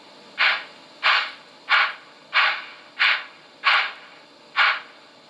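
Sound decoder of a Trix SNCF class 241 A model steam locomotive playing steam exhaust chuffs through its small speaker while the model runs slowly: seven hissing chuffs, about one every two-thirds of a second.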